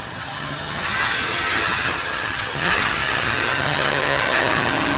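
Snowmobile engines running and revving, their pitch rising and falling and growing louder about a second in.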